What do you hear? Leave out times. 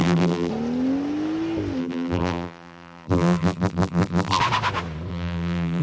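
Several different cars' engines and exhausts revving, one after another, each rev rising and falling in pitch, broken by abrupt cuts between clips.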